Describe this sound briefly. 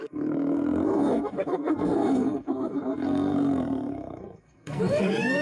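Spotted hyenas giggling and yelping with many high, swooping calls over one another.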